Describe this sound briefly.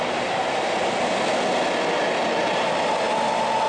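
EF64 electric locomotive hauling six empty Koki container flatcars through a station without stopping.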